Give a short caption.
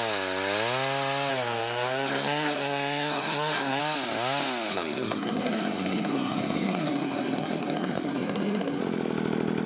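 Vintage Husqvarna 2100-series two-stroke chainsaw cutting through a large log at high revs. The engine pitch repeatedly sags and recovers as the chain bites into the wood.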